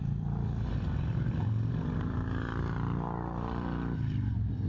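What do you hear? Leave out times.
A motor vehicle's engine running.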